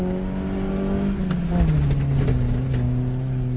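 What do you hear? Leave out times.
Vauxhall Corsa 1.4's four-cylinder petrol engine heard from inside the cabin, pulling away from a standstill and revving hard. Its pitch climbs and drops several times as the car accelerates, lifts and changes gear on a loose, wet sand course, with a steady hiss of tyres and spray underneath.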